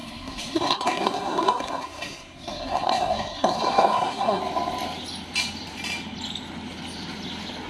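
Stainless-steel dog bowls scraping and clinking on a tiled floor as dogs eat from them, in two ringing, rattling spells of about one and two seconds with sharp clinks in between.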